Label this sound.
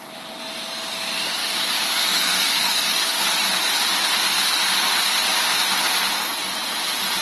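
storm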